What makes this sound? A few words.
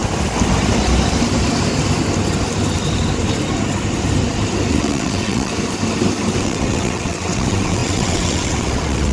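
rumble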